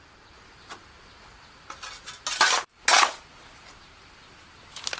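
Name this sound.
scraping and clinking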